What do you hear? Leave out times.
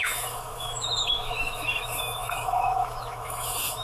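Wild songbirds singing in repeated quick phrases of high chirping notes.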